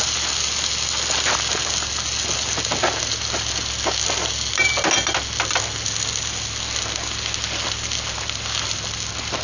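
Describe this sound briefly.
Rib steak sizzling on a hot grill plate over a wood-fired camp stove, the sizzle easing off gradually. Scattered short pops.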